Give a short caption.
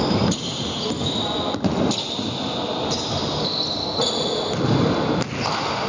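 A basketball being dribbled on a hardwood gym floor, with sneakers squeaking as players run and cut, all echoing in a large hall.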